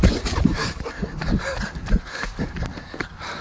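A runner's and a dog's footfalls on a dirt forest trail, an uneven run of thuds, with breathing and the body-worn camera jostling.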